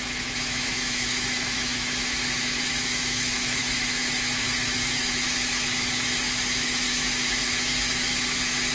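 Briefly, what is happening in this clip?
Hot air rework station blowing a steady stream of hot air onto a surface-mount polymer tantalum capacitor, melting its solder to take the failed part off a logic board: a loud, even hiss of air over a constant hum.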